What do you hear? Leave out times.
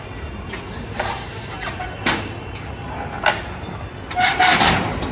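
A handful of sharp knocks and metallic clunks from a flatbed truck's metal loading ramp as a sport bike is rolled down it, over a low steady hum.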